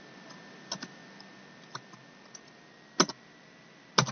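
Scattered keystrokes on a computer keyboard as numbers are typed in: a few quick pairs of key presses about a second apart, with a faint single press between them.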